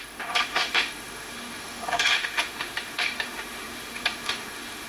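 Small metal parts of an IGO-F rebuildable dripping atomizer clicking and scraping as they are fitted and screwed together by hand: a scatter of light ticks, with a short rustling run about two seconds in.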